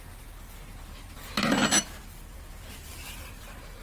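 A brief metallic clatter, under half a second long, about one and a half seconds in: an aluminium crochet hook being set down on the table. The rest is quiet room tone.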